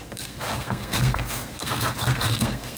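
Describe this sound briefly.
Metal peeler shaving a dried cake of cleaning paste: repeated, irregular dry scraping strokes as chalky flakes crumble off the block.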